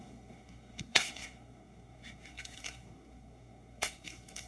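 Small plastic Kinder Surprise toy pieces clicking and tapping against each other and the table: one sharp click about a second in, the loudest, then several quicker clicks near the end.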